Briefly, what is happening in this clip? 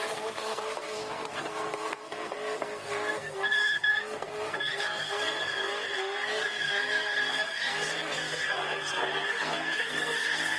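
Car doing a sustained burnout: the engine is held high in the revs, rising and falling, while the spinning rear tyres squeal steadily.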